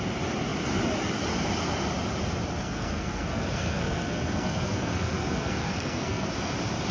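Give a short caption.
Sea surf breaking and washing over rocks at the shoreline in a steady rush of foaming water, swelling and easing as each wave comes in.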